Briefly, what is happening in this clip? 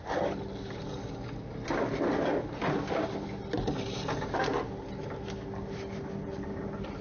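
Empty cans and plastic bottles being fed one at a time into a TOMRA reverse vending machine.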